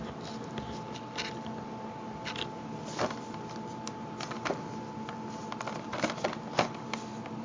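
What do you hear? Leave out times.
Cardboard figure box with a plastic window being handled and turned in the hands, giving irregular taps, clicks and light rustles over a steady background hum.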